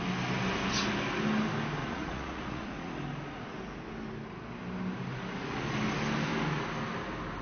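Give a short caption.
Road traffic noise.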